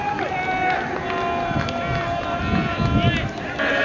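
Indistinct shouts and calls from ultimate frisbee players and sideline onlookers on a grass field, several voices overlapping, with a brief low rumble about three seconds in.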